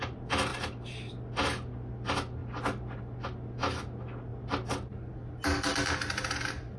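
A nickel dropped again and again onto a hard tabletop: a string of sharp single clicks, then, about five and a half seconds in, the coin rattles and wobbles down for about a second before settling flat.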